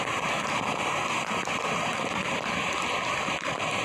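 Steady rain falling, with many sharp drop ticks close by.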